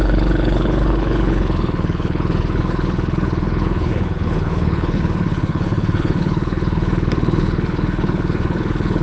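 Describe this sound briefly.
Small ATV engine running under way on a dirt trail, heard from the rider's seat; the engine note rises and falls several times as the throttle is opened and eased.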